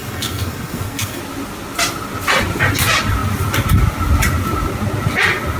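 Footsteps and light knocks as someone walks across a tiled floor, irregular and about one every half second to second, over a faint steady high hum.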